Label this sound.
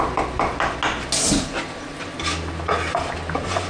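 knife chopping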